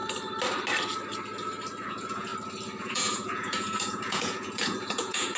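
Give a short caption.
A spoon clinking and scraping against steel utensils as minced chicken is scooped out, in irregular sharp clicks, over a steady low hum.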